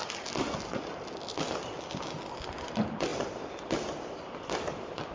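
Firecrackers and aerial fireworks going off on all sides: an irregular string of sharp bangs and cracks, about one or two a second, thickening into a dense crackle near the end.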